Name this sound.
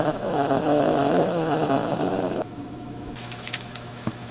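dog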